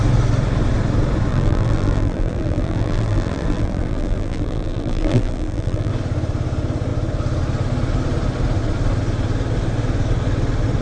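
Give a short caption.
Motorcycle engine running while riding on a road, with steady road noise.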